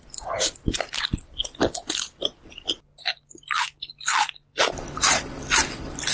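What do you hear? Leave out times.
Close-miked ASMR eating sounds.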